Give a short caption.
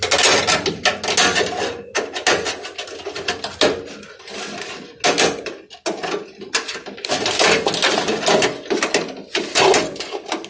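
Thin stamped-steel motherboard I/O shield being pressed and snapped into the rear opening of a steel PC case, giving many sharp, irregular clicks and knocks.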